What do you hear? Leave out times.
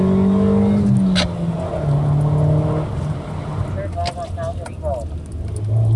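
A 1990 Acura Integra's 1.8-litre four-cylinder engine under hard acceleration through its five-speed manual, heard from inside the cabin.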